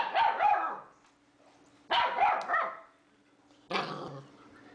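Six-week-old puppy barking and growling in three short bursts of quick, high barks, about two seconds apart.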